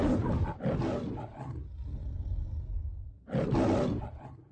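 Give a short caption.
The Metro-Goldwyn-Mayer logo lion roaring.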